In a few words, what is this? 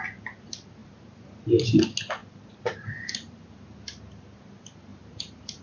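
mouse click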